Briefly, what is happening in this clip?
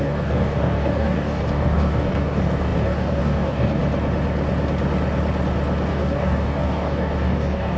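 Engine of a de Havilland Chipmunk, a four-cylinder de Havilland Gipsy Major, running steadily at an even, unchanging note, heard from inside the cockpit.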